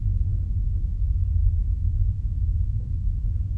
Chain link fence at Research Station - chain link fence
The Research Station has a metal chain-link fence to keep out activists and protesters. The fence is covered by CCTV. The sun was hot making the metal expand and contract.
Stereo pair Jez Riley French contact microphones + SoundDevicesMixPre3